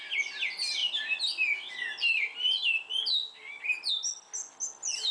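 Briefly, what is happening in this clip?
Bicudo (great-billed seed-finch) singing.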